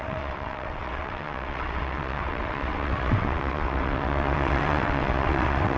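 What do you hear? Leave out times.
Jet airliner engines running at low taxi power.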